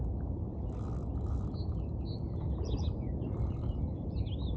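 Small birds singing in short, quick chirping phrases over a steady low rumble.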